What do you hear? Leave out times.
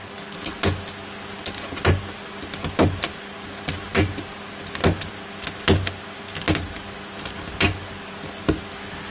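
Plastic LEGO-compatible bricks and plates being pressed and snapped together by hand.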